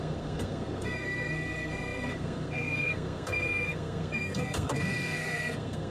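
Toyota Coaster's automatic passenger door closing, its two-note warning beep sounding over and over: one long beep, then several shorter ones. The door shuts with a clunk about four and a half seconds in.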